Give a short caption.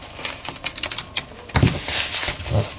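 Paper handled close up: rustling, crinkling and tearing, with scattered sharp taps and clicks as craft tools and a glue bottle are picked up and set down.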